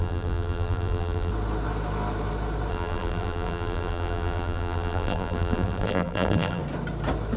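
Terex TXC225-1 excavator's Daewoo six-cylinder turbo diesel engine running steadily while the hydraulics work the boom and bucket. A brief burst of metallic clanking and squeaking from the arm and bucket linkage comes about five and a half to seven seconds in.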